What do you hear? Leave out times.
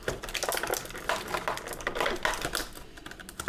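Irregular sharp clicks and crackles of stiff clear plastic packaging being handled as action-figure accessories are worked out of their plastic tray.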